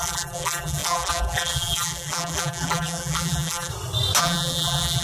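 A flat metal spatula scraping and knocking on a large steel griddle as chickpea chaat mixture is mashed and mixed, in irregular sharp scrapes about two or three a second. A steady low hum runs underneath.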